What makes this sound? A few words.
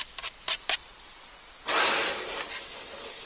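cutting board scraping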